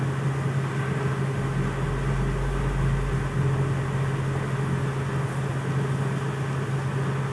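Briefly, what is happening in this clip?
A steady low hum over a hiss, unchanging in level throughout.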